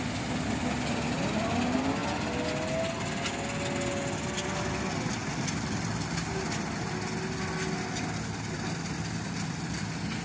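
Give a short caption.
Combine harvester running steadily while cutting and threshing wheat: a continuous engine drone under the dense noise of the header and threshing works.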